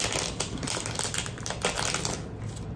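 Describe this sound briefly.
Wrapping crinkling and crackling as a small keychain is unwrapped by hand.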